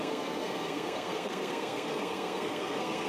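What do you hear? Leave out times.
Gas torch flame hissing steadily while it heats a stainless-steel microtube and its fitting to brazing temperature.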